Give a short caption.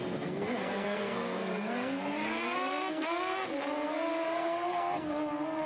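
Two sport motorcycles' engines held at high, steady revs on the drag-strip start line.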